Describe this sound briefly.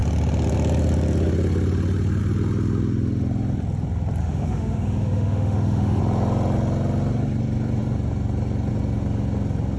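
Motorcycle engine running under way, heard from the bike itself.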